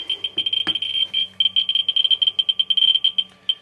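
Geiger counter clicking rapidly and near-continuously as its probe picks up radiation from a uranium-glazed plate, at about a thousand counts a minute. There is one knock about a second in.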